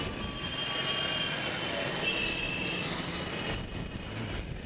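Dense city road traffic heard from a scooter riding slowly through it: a steady low rumble of engines, with a few thin high-pitched squeals coming and going over it.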